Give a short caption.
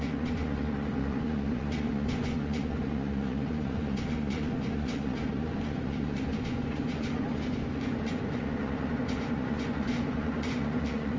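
Mercedes-Benz Citaro O530G articulated bus under way, its diesel engine drone steady.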